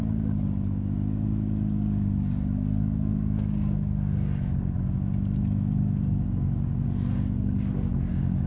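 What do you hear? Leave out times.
Off-road vehicle engine running continuously, its revs rising and falling gently, with scattered clicks and knocks over it.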